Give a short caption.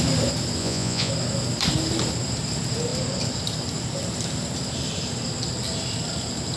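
A few sharp clicks and taps as a soldering iron and a circuit board are handled.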